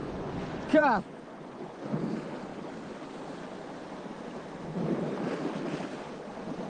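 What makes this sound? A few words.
wind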